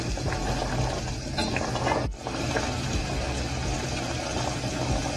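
Sugar syrup with tangerine zest and peels bubbling at a low boil in a saucepan, a steady sizzling bubble, with a wire whisk stirring through it and clicking lightly now and then.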